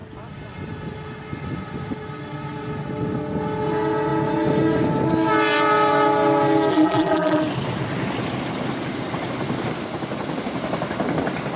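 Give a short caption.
A diesel-hauled passenger train sounding a long horn blast as it approaches.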